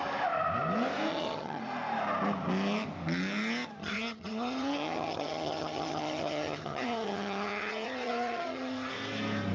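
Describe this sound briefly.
BMW E30 and E36 race car engines revving hard through drifts, the pitch sweeping up and dropping back again and again, with tyres squealing and skidding.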